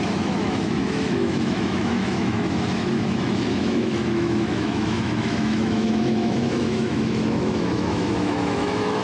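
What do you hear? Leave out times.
Dirt-track bomber-class stock car engines racing around the oval.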